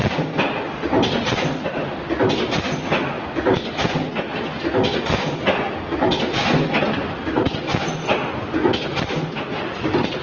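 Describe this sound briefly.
Decoiler-straightener with NC servo roll feeder running in a sheet-metal press shop: a steady mechanical clatter with frequent sharp metallic knocks.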